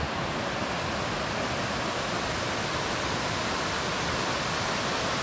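Water pouring steadily down a steep rock-slab waterfall in a mountain stream: a loud, even rush that cuts off abruptly at the end.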